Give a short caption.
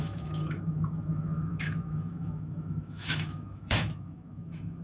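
Eggs being cracked and broken into a bowl.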